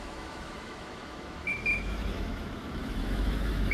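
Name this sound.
airplane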